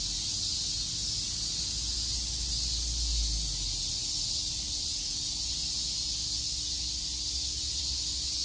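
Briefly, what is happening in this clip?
A chorus of cicadas chirping in a continuous high, sizzling drone that holds steady throughout.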